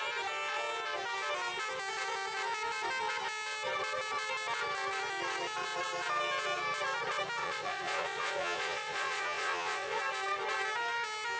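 Tour bus telolet horn, a set of roof-mounted horn trumpets, playing a tune: held notes that change pitch in steps, several sounding at once, without a break.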